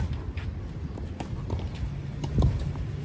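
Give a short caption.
Tennis rally on a clay court: sharp pops of racket strikes and ball bounces.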